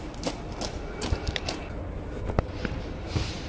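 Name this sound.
footsteps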